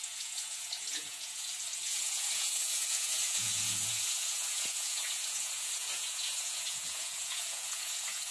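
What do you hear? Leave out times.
Marinated fish pieces sizzling and crackling in hot oil in an aluminium kadai, a steady hiss full of small pops.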